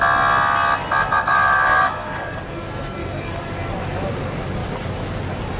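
A vehicle horn sounding in four blasts of one steady chord for about two seconds, over continuous street and crowd noise.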